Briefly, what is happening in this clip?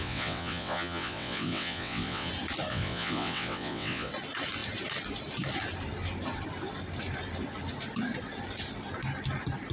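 Hand churner spun back and forth between the palms in a pot of curd, churning it into buttermilk.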